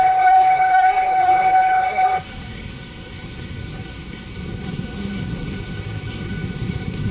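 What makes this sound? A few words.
horn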